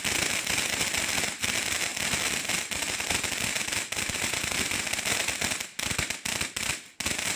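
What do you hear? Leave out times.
Ground firework fountain spraying crackling sparks: a loud, dense hiss packed with rapid crackles, with a couple of brief gaps late on.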